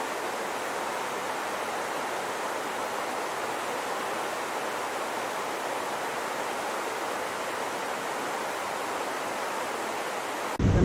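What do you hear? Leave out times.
Whitewater rapid on a steep mountain river: a steady, even rush of water.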